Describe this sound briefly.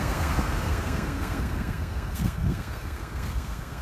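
Wind rumbling on the microphone.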